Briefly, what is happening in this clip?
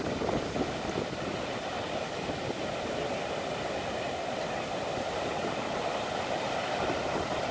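Heavy surf in rough seas.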